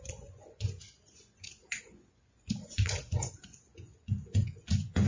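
Hands patting and pressing a sheet of ghee-and-butter-greased dough flat on a stone countertop: faint, scattered wet squishes and small slaps, coming more often in the second half.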